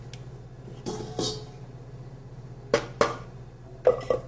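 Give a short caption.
Knocks and clinks of a food processor bowl and blade against a stainless steel mixing bowl as crumbly dough is tipped out.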